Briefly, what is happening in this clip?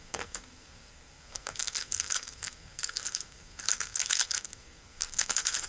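A 3x3 speedcube being turned very fast.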